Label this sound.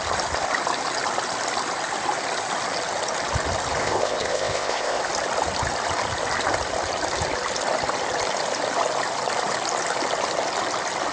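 stream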